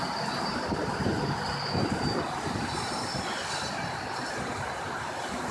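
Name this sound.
train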